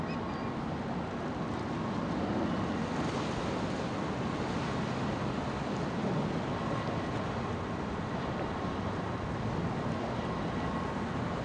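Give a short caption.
Steady mechanical rumble as the railroad bascule bridge's leaf is raised, mixed with small outboard motorboats running past, with a faint intermittent whine.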